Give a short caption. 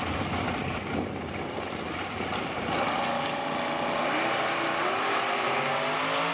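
Two front-engine dragsters on a drag run at full throttle.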